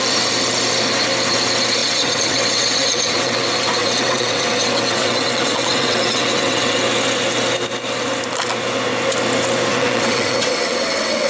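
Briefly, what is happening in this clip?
Metal lathe running while a 3/32-inch-wide cutoff tool parts off a small turned part, a steady machining noise with high ringing tones.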